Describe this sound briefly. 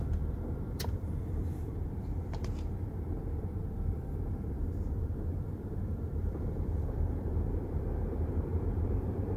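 Inside the cabin of a BMW X5 (F15) being driven: a steady low road rumble with scattered sharp clicks and knocks, the front suspension noise being recorded.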